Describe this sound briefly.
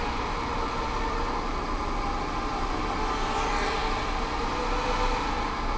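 Blade Nano QX micro quadcopter's motors and propellers buzzing steadily in flight, the pitch wavering up and down as the throttle changes.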